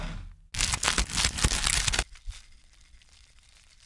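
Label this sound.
crunchy food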